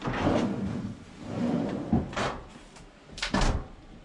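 A stainless-steel galley refrigerator drawer is pulled open on its runners and pushed shut, closing with a knock about two seconds in. A pair of sharp clicks or knocks follows at about three and a half seconds, the loudest moment.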